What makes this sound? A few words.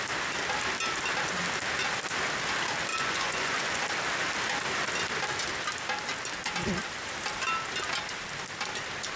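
crackling noise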